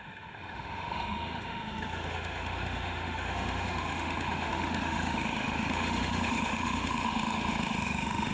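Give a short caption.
Massey Ferguson 9500 Smart 58 hp tractor's diesel engine running steadily while it pulls a mounted plough through the soil.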